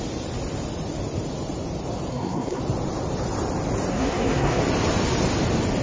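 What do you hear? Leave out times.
Ocean surf washing onto a beach, with wind on the microphone.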